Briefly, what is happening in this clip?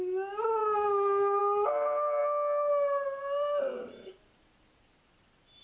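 German shorthaired pointer howling from separation anxiety.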